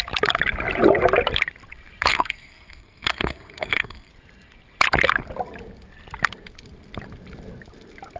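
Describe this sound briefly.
Water sloshing and gurgling around a GoPro camera underwater, muffled.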